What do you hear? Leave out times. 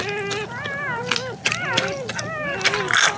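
Newborn German shepherd puppy squealing in a run of short, wavering cries as it is freed from its birth sac.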